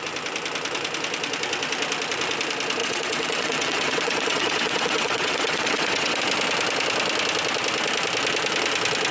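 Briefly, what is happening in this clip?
Six-head Happy multi-needle embroidery machine stitching at speed.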